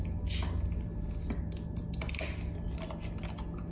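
Plastic water bottle being handled: a few light, irregular clicks and crackles of plastic, with the sharpest one about two and a half seconds in.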